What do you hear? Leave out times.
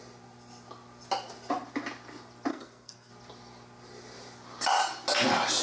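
Metal hand tools and hardware clinking while a pressure washer is put together by hand: a few sharp separate clinks.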